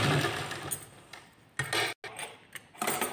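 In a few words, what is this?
sewing machine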